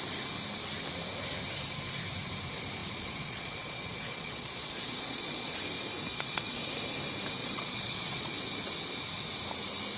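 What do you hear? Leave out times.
Steady dusk chorus of insects trilling in several high-pitched bands that slowly swell and fade.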